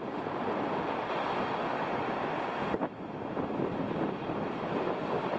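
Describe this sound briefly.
Heavy storm surf breaking and washing up the beach at the water's edge.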